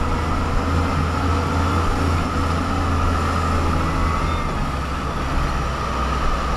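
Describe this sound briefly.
Heavy diesel construction machinery running steadily, led by a LiuGong motor grader's engine: a low rumble with a steady high whine and a few sharp clanks.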